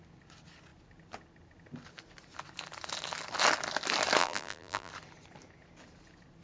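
Plastic wrapper of a hockey card pack being torn open and crinkled: a dense crackling burst starting about two seconds in and lasting about two and a half seconds, after a few light clicks.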